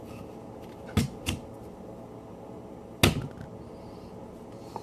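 Chef's knife cutting through a raw yam and knocking against a wooden cutting board: two knocks about a second in, then a louder knock a little after three seconds, and a faint click near the end.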